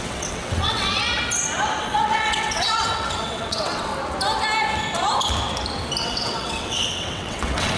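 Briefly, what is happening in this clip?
Basketball game in a large, echoing sports hall: a basketball bouncing on the hardwood court, sneakers squeaking on the floor, and players calling out to one another.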